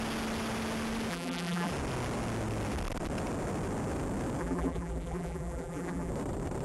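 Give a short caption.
Multiplex Cularis electric model glider heard through its on-board camera: loud wind rush over the microphone with the motor's steady hum.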